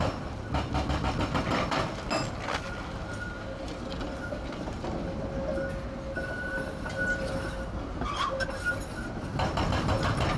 an excavator with a pneumatic hammer crushing a concrete wall. trams rolling nearby.
23 November 2012, ~15:00